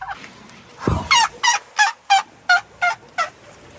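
Asian elephants squeaking: a run of about seven short, high squeaky calls at roughly three a second, just after a brief low rumble about a second in.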